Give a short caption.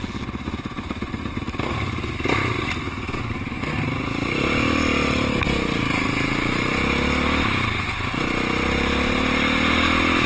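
Honda CRF450R dirt bike's single-cylinder four-stroke engine pulling away and running at speed, its pitch climbing and dropping again and again as the rider accelerates and shifts gears, with rushing wind noise that grows with speed.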